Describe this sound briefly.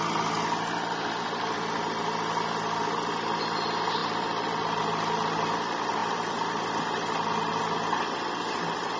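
Diesel engines running steadily: a JCB 3DX backhoe loader working its backhoe arm to load soil, with a tractor idling alongside. A few faint clanks come now and then.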